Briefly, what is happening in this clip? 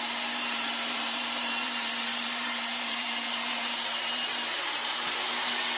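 A band saw runs steadily while its blade cuts through a birch wood handle blank.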